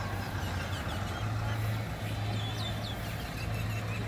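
Steady low machine hum running throughout, with a few short high chirps, like small birds, about two and a half to three seconds in, over faint background voices.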